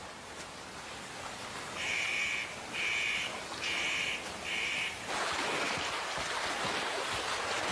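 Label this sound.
river water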